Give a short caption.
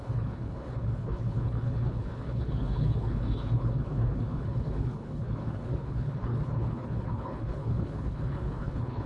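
Steady low background rumble.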